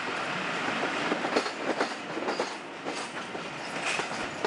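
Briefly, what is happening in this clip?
Passenger train running, heard from the side of a moving coach: a steady rumble of wheels on rail with frequent sharp clicks and clacks as the wheels cross rail joints and points.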